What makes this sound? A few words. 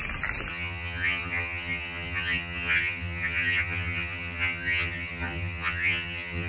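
crow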